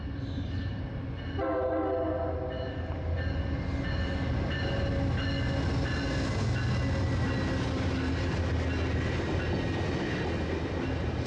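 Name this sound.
passenger train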